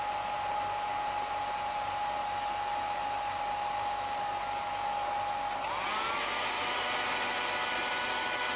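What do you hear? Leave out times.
Hair dryer running: its motor spins up to a steady whine of blowing air.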